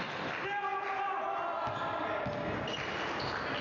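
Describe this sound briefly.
Basketball bouncing on a sports-hall court during play, with voices of players and spectators calling out across the hall.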